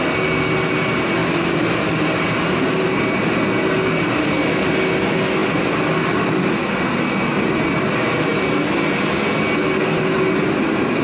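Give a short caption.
Workhorse upright vacuum cleaner running steadily as it is pushed back and forth over carpet: a constant rush of air with a steady motor whine.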